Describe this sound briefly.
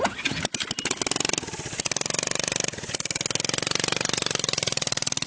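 Small air-cooled go-kart engine starting and running as the kart drives off across the yard.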